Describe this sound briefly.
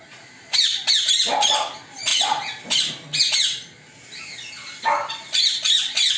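Ringneck parrots calling in repeated bursts of high, harsh squawks and chirps, coming in clusters with short pauses between them.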